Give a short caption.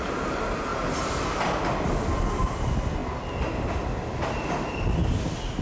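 R68 subway train pulling into the station and braking: a loud rumble of wheels on rail as the cars pass.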